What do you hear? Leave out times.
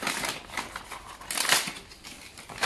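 Gift wrapping paper crinkling and tearing as it is pulled off a cardboard box by hand, in irregular rustles and rips.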